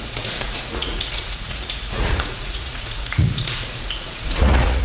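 Chopped onion sizzling and crackling in hot oil in a frying pan, with a dull knock about three seconds in and another near the end.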